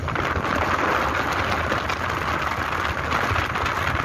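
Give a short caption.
Wind rushing over the microphone on a moving motorbike, with the bike's engine and road noise underneath.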